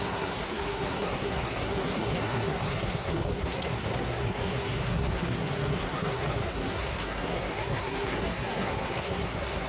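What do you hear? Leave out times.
Steady workshop background noise: a constant hum over a hiss.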